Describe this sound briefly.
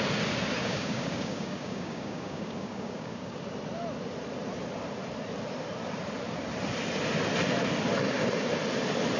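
Ocean waves breaking in a steep shore break and washing up the sand, a continuous surf roar.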